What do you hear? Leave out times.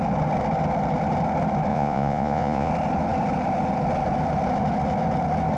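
Mountain bike's knobby tyres humming on asphalt at speed, a steady drone whose pitch creeps slightly higher as the bike speeds up, under a continuous rush of wind.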